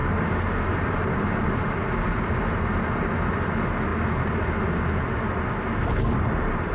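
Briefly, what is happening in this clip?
Steady low road rumble of tyres and engine inside a Hyundai Avante (Elantra) cruising on an expressway.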